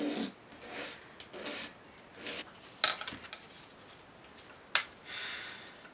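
A small laser-cut plywood part rubbed back and forth on a sanding block, four strokes under a second apart. Then three sharp cracks a second or two apart as wooden parts are pressed out of a plywood sheet.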